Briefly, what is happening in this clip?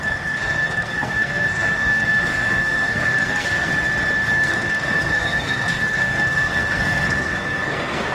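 Steam-powered sawmill machinery running steadily, driven from a single steam engine, with a loud, steady high-pitched whine over a mechanical clatter.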